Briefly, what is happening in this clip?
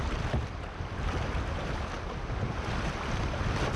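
River rapids rushing and splashing against a kayak's bow, with heavy wind buffeting on the microphone.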